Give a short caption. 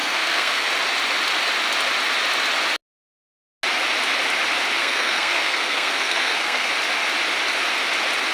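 Heavy rain falling steadily on banana leaves and wet garden ground, an even hiss.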